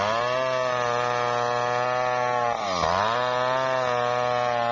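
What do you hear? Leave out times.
Two-stroke Stihl chainsaw running at full throttle while ripping a dry waru log lengthwise with a blunt chain.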